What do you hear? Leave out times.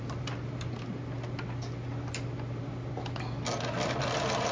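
Sewing machine stitching a seam in two runs.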